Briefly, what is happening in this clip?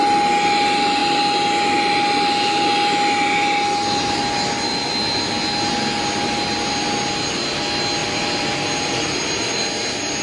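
Industrial powder grinding machines running at speed.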